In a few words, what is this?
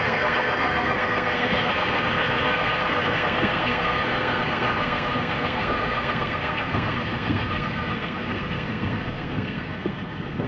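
diesel locomotive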